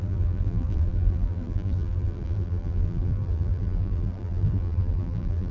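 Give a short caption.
Steady low rumble of a car driving, road and engine noise heard from inside the cabin.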